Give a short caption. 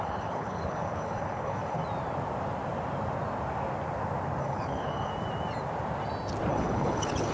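Steady outdoor riverside ambience, a low even noise.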